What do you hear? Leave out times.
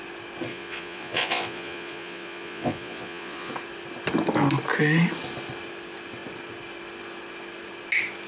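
Plastic zip tie being fastened around a bundle of wires.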